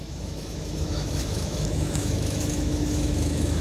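Low, steady hum of an idling diesel coach engine heard inside the coach, with a faint steady whine joining about a second in.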